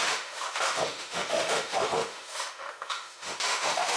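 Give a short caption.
Serrated kitchen knife sawing through a cardboard shipping box and its plastic wrap and tape: a run of irregular rasping, scraping cuts and rips.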